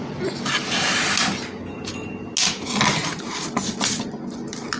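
Paper notebook pages rustling as they are handled and flattened on a bench for about the first second and a half, then a handful of sharp clicks and taps over the next few seconds.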